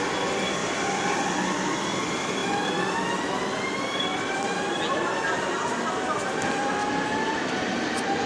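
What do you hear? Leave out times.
NS VIRM double-deck electric train pulling away, its traction motors giving a whine of several tones that rise steadily in pitch as it accelerates.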